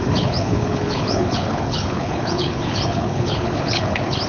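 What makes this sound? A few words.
bird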